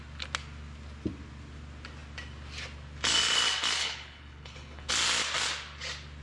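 Two short bursts of a handheld power tool running, each lasting under a second and the first with a thin whine in it, over a steady electrical hum.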